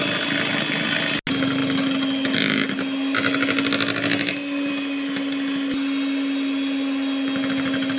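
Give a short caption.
Electric hand mixer running steadily, its beaters whipping egg whites and sugar into a foam in a bowl.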